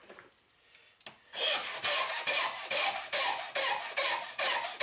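Flat steel hand file drawn back and forth across the mouth of a brass .38 Special case held in a reloading press, filing it down to .38 S&W length. Rasping strokes, about two a second, begin after a quiet second or so.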